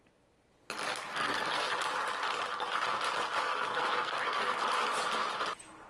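Ice cubes clinking and rattling against a glass mason jar as iced coffee is stirred quickly with a straw. It is a rapid, continuous clatter that starts about a second in and stops abruptly about five seconds later.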